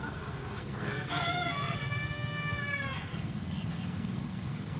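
A rooster crowing once, a call of about two seconds starting just over a second in, over a steady low hum. A few short chirps follow near the end.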